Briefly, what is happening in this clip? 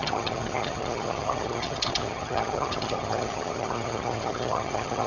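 A Djungarian hamster eating among wood shavings.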